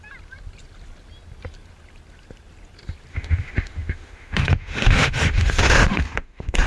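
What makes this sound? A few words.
camera handling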